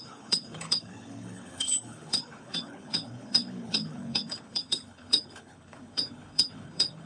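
Light metal-on-metal taps, about two to three a second, each with a short bright ring, over a faint low hum.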